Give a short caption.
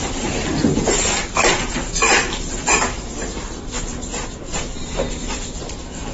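Spoon stirring and scraping through a bowl of rice-and-vegetable dolma stuffing, with scattered clinks against the bowl.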